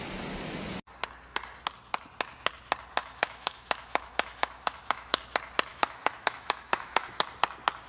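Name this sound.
clapping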